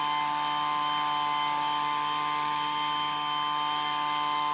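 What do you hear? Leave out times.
Handheld two-stroke vacuum leaf blower running steadily with a constant pitched drone, blowing diatomaceous earth powder.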